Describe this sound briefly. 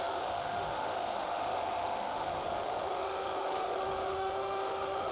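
Small 8-amp electric chainsaw with a 14-inch bar cutting through a hardwood railroad tie: a steady motor whine with the chain rasping through the wood.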